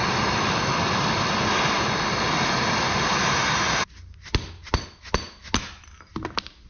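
A handheld gas torch burning with a steady hiss for about four seconds as it heats the old rubber bushing on a Corvair rear strut rod, then cutting off abruptly. About six sharp mallet blows follow, knocking the old bushing off the strut rod, the last with a brief high ring.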